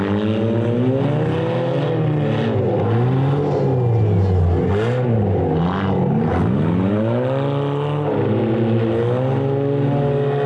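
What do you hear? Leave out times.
Several stock front-wheel-drive race cars' engines revving hard and easing off as they race in a group, their overlapping pitches repeatedly rising and falling.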